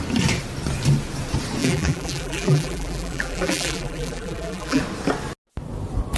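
Light, irregular clicks and taps, about seven, from the micro pressure cooker's glass lid and its fittings being handled. There is a brief drop-out near the end.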